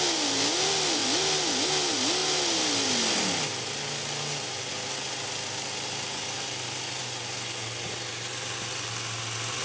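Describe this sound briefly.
3D-printed V10 compressed-air engine running.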